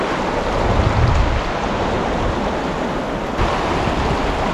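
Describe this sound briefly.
Steady rush of flowing river water.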